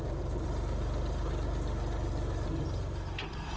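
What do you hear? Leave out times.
Massey Ferguson backhoe loader's engine running while the front loader pushes dirt.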